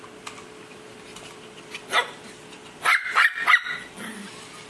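Shih-poo puppy barking: a single short bark about two seconds in, then four quick high barks in under a second.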